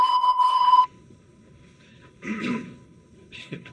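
A loud, steady test-tone beep of just under a second, the tone that goes with TV colour bars. About two and a half seconds in comes a short cough.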